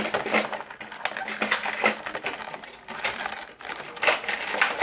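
Clear plastic blister packaging crackling and clicking irregularly as a collectible figure and its base are worked out of it.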